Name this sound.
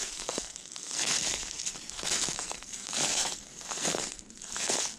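footsteps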